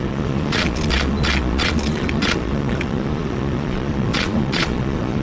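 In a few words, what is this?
camera shutter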